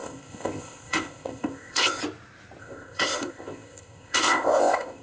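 A metal ladle stirring and scraping chopped greens as they fry in a pan, with sizzling: a handful of separate strokes, the longest near the end.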